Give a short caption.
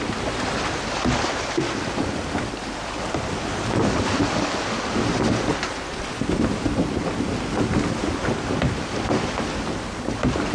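Wooden sailing ship at sea: steady wind and water noise, with scattered short knocks and creaks from the ship.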